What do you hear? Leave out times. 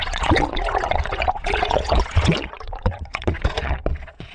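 River water rushing and gurgling as heard by an action camera held under the surface, muffled and dense, with knocks and bumps of the camera housing.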